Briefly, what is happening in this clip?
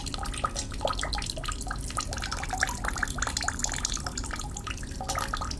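A thin stream of water falling from a small nozzle and splashing steadily below in a quick run of small drip-like spatters.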